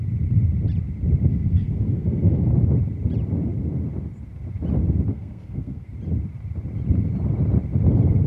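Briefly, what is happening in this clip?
Outdoor ambience: irregular low rumbles with scattered soft knocks, over a faint steady high-pitched tone that holds throughout.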